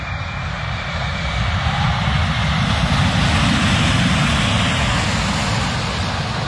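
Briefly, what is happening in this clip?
Jet engines of a Qantas Airbus A380, its four Rolls-Royce Trent 900 turbofans.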